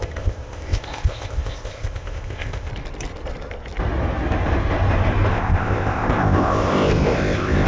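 A bicycle rolling over brick paving stones: a low rumble with scattered small clicks and rattles. About halfway through, this gives way abruptly to louder, steady road traffic noise that swells slightly as a car approaches.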